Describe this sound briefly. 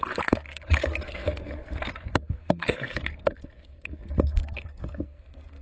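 Water sloshing and gurgling around an action camera held just under the sea surface, with irregular low thumps and knocks as it is moved about in the water.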